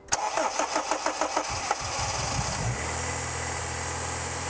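Honda Civic Type R EP3's K20A2 four-cylinder engine cranking on the starter for about a second and a half, catching, then settling about three seconds in to a steady fast idle. This is the first start after an inlet manifold swap, and the high idle comes from an air leak the owner later traced, which had it running at about 2,500 rpm.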